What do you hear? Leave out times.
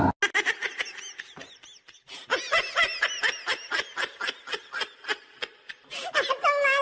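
A person laughing hard in a long run of rapid, high-pitched giggling bursts.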